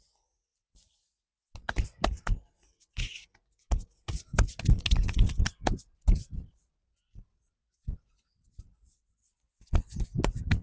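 Massage by hand: quick flurries of slapping and chopping strokes on the young man's back, shoulders and head. There is a short burst about two seconds in, a long dense run in the middle, and another burst near the end.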